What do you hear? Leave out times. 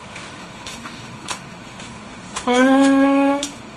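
Close-up eating sounds: a short slurping bite as a spoonful of fried rice goes into the mouth.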